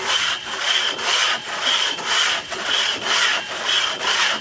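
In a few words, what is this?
crosscut saw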